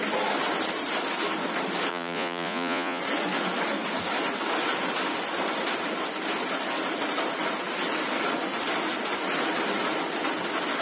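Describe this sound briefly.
Wood fire hissing and crackling under whole fish grilling on a wire rack over embers: a steady hiss with scattered small crackles, over a faint steady high whine.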